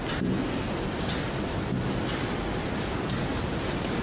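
Marker writing on a whiteboard: short, faint squeaky strokes as words are written, with a couple of soft knocks.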